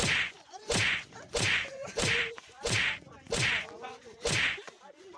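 Blows landing in a staged beating: seven heavy whacks, about two-thirds of a second apart, stopping near the end.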